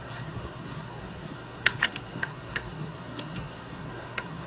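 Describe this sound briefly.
Scattered light clicks and taps, some in quick little clusters, of hands handling a graphics card and its metal water block, over a steady low hum.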